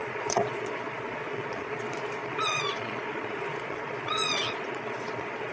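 Young kittens mewing: two short, high-pitched mews, about two and a half and four seconds in. A single sharp knock, the loudest sound, comes under half a second in.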